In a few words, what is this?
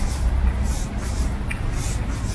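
footsteps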